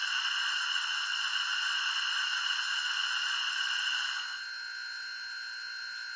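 Onboard sound decoder of a Rivarossi H0 Union Pacific Big Boy model locomotive playing its sanding-valve sound: a steady hiss of air that cuts off about four and a half seconds in. A brief faint noise comes near the end.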